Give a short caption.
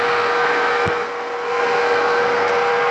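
Metal lathe running with a steady whine from its drive while a drill in the tailstock chuck bores into the spinning workpiece.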